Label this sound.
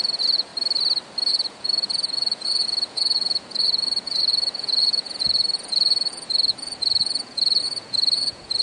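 cricket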